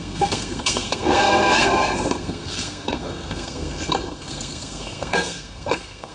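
Hall ambience with a brief rustle about a second in and about five separate sharp clicks or knocks spread through the rest.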